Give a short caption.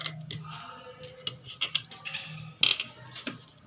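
Sewing machine stitching a lace border onto fabric.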